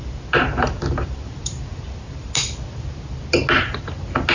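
Hands handling crochet yarn and work on a tabletop make a few light clicks and rustles. The sharpest click comes about halfway through and a small cluster follows near the end.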